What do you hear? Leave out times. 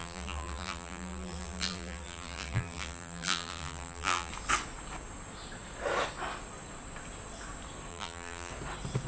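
Close-up eating sounds of chicken eaten by hand.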